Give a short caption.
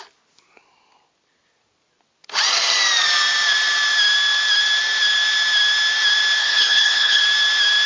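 Makita 18V cordless portable bandsaw with a 12–14 TPI Milwaukee thin-metal blade cutting metal: a steady high motor whine that settles slightly lower in pitch just after it starts.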